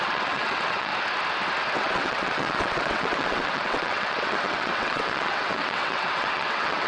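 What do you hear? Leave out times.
Biplane in flight: a loud, steady rush of slipstream wind mixed with engine noise, heard during a high-speed dive and pull-up.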